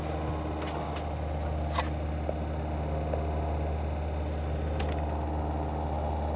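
Work van's engine idling steadily, a low even hum, with a few faint light clicks over it.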